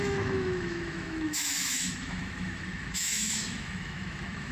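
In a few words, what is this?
air horn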